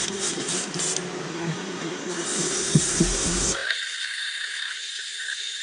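Airbrush spraying: a short burst of hiss about two and a half seconds in, lasting a little over a second. It follows a few light metal clicks as the helping-hands clamp holding the lure is handled.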